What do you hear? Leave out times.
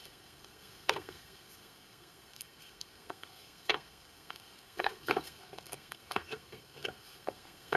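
Irregular clicks, knocks and gnawing of a ragdoll cat biting and chewing a pruned kiwi branch and knocking it about on a wooden floor.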